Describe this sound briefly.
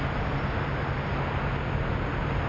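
Yamaha Fazer motorcycle riding at a steady cruise: a constant engine drone under loud wind rushing over the microphone.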